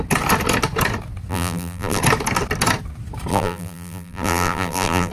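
Irregular clicking, knocking and rattling in several short bursts as a dirt bike's gearbox case is jostled by hand to work it loose from the motor.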